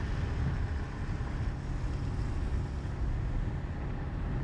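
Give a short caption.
Vehicle driving along a road, heard from on board.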